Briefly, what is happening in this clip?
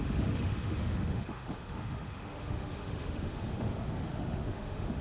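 Wind buffeting a head-mounted camera's microphone up in a utility bucket, over a steady low drone. Scattered short clicks and knocks come from a hot stick being worked against line hardware.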